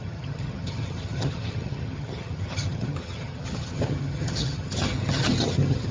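Paper banknotes being handled: washed and dried 1-hryvnia notes rustle and crackle as they are flexed and set down on a book, quietly at first and with several sharp crackles and a couple of soft thumps in the second half.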